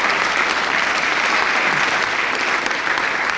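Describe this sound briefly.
Applause from a room of legislators, many people clapping at once in a dense, sustained patter.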